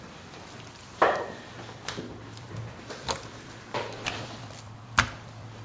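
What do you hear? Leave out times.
Raw butterflied trout fillets handled and laid down on a stainless-steel counter while being rubbed with red pepper: irregular wet slaps and sharp taps, about ten in all, over a low steady hum.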